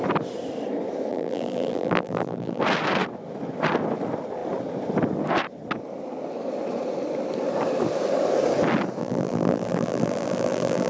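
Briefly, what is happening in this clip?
Steady rolling rush of wheels running fast over pavement.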